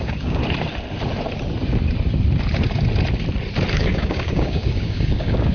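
Wind buffeting the microphone of a chest-mounted camera while a Specialized Levo electric mountain bike rolls fast down dirt singletrack. Steady rushing noise is mixed with tyre rumble over dirt and leaves and frequent small knocks and rattles from the bike over bumps.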